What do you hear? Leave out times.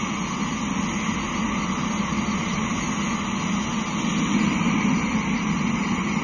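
Eurocopter EC130 turbine helicopter running on the ground.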